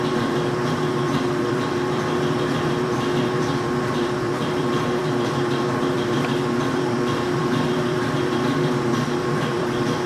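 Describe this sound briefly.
Diesel locomotive running steadily: a constant drone with a fixed whine and no change in level.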